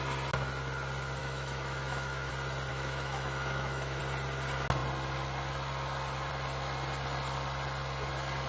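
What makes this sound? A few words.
engine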